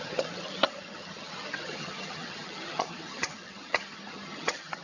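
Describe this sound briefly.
A young long-tailed macaque eating fruit up close.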